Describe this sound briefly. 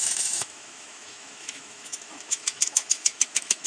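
Stick (arc) welder making short tack welds.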